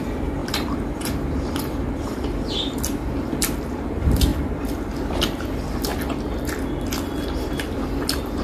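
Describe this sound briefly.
Close-miked eating: a person chewing mouthfuls of rice and egg curry, with frequent short wet mouth clicks, and fingers squishing and mixing rice on a steel plate.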